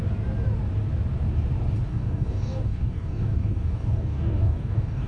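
Steady low rumble of a passenger ferry under way.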